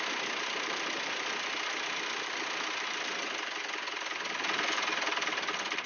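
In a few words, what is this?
tractor engine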